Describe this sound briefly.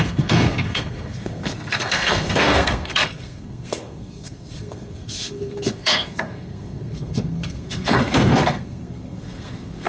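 A string of sharp knocks, bangs and thumps, like doors or cupboards being handled.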